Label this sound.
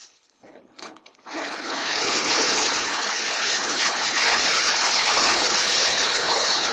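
power tool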